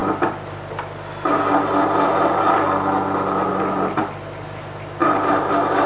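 CD-ROM drive's sled stepper motor, driven by an L293D motor shield at 50 RPM, running the optical pickup along its lead screw with a steady buzzing whine. It runs in stretches of one to three seconds, broken twice by about a second of quieter hum.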